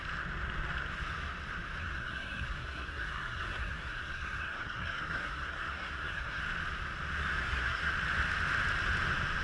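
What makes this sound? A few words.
wind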